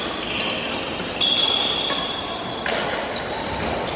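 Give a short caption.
Sports shoes squeaking on a wooden badminton court floor, many short high squeaks one after another, with a few sharp hits of a racket on a shuttlecock.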